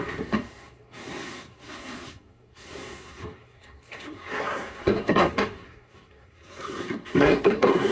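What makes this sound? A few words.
hand plane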